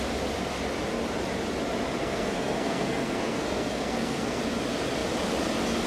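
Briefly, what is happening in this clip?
SSR grain train's S-class, T-class and B-class diesel-electric locomotives pulling out under power.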